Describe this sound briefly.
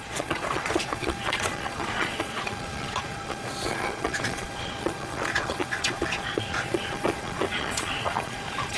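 Eating sounds: plastic forks clicking and scraping in a plastic takeout tray, with chewing, as many short irregular clicks and smacks.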